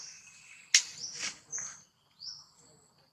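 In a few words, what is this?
bird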